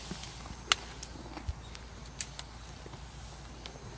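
Scattered light clicks and soft scuffs of hand gardening in soil as seedlings are set out and a hoe works the ground; the sharpest click comes about a second in.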